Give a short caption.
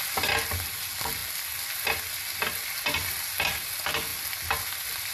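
Chicken fillet, onion slices and green pepper strips sizzling steadily on a ridged grill pan.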